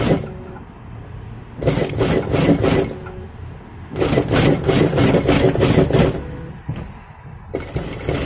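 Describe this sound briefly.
Electric sewing machine stitching a hem through the folded skirt fabric in three short runs, stopping between them as the fabric is adjusted.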